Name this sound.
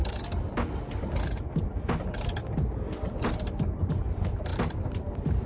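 ratchet wrench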